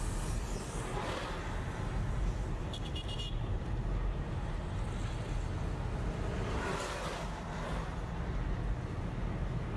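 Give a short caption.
Road noise of a car driving in highway traffic: a steady low rumble of engine and tyres, with a few brief swells of louder noise along the way.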